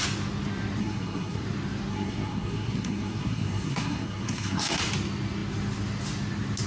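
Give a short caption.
Steady low background hum with a few short sharp knocks and clatters.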